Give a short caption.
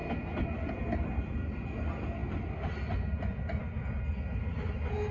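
Covered hopper cars of a freight train rolling past close by: a steady low rumble of steel wheels on rail with clicks at the joints.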